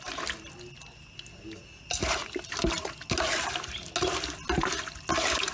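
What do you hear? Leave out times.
Hands mixing raw chicken pieces with sunflower oil and ground spices in a steel pot: wet squelching and sloshing.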